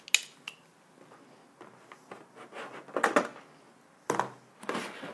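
Hands handling packaging: a sharp click just under half a second in, then several bursts of plastic rustling, scraping and crackling as a clear plastic cover is worked off the moulded tray holding an LED light panel.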